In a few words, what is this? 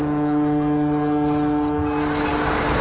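ship horn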